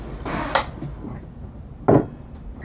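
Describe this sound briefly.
Trading cards being handled on a tabletop.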